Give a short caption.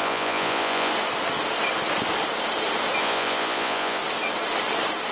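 Steady hiss of quench water spraying from the ring below an induction-hardening coil onto a steel rod as it passes through and is heated.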